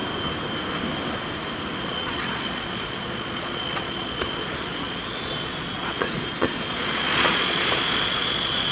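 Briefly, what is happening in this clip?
Insect chorus.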